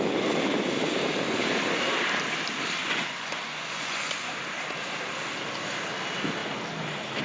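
Hi-rail crane service truck driving away, its engine and tyre noise fading as it goes, with a faint high whine rising and falling in pitch.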